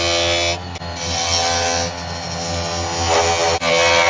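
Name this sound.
wood lathe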